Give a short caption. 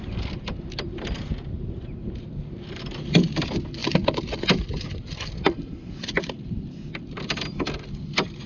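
Scattered metallic clinks and knocks of fishing pliers and a lip-grip tool handled against a boat's deck while a freshly caught fish is unhooked, over a steady low hum.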